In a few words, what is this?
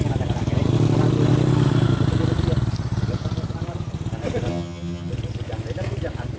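engine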